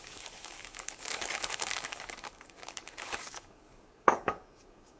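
Plastic gallon bag crinkling and rustling as a cup of white sugar is poured into it, the grains hissing into the bag. A little past four seconds in, two sharp knocks.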